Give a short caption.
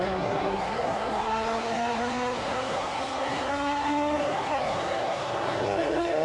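Nissan GT-R R35's twin-turbo 3.8-litre V6 making a full-throttle pull on an all-wheel-drive chassis dyno.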